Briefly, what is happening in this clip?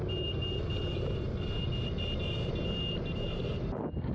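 Motorcycles riding at road speed: steady engine rumble and wind noise, with a high beeping tone sounding on and off.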